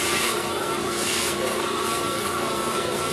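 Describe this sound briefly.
High-pressure washer running steadily, its motor and pump humming under the hiss of water jets from a rotary surface cleaner scouring roof slates.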